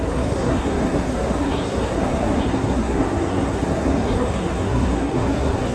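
Steady outdoor background noise with a low rumble, and small birds giving short high chirps and little falling whistles about once a second.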